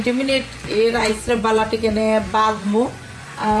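A woman speaking in short phrases with brief pauses.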